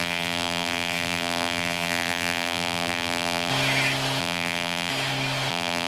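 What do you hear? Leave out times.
Dremel-type rotary tool running at a steady speed, its diamond burr grinding Welsh slate under a trickle of cooling water. Over the motor's even hum, the scratchy grinding comes and goes in short spells as the burr is pressed to the stone and eased off.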